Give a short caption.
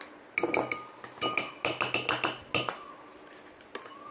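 Plastic measuring spoons knocking and scraping against a small ceramic bowl and each other while cocoa powder is scooped: scattered light clicks.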